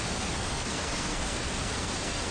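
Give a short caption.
Steady pink noise: an even hiss like soft static from a radio not tuned to a station.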